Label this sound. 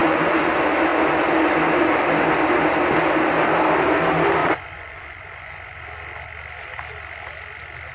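noise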